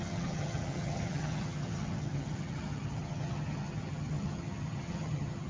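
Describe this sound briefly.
Steady, loud outdoor background noise with a heavy low rumble and no clear pitch.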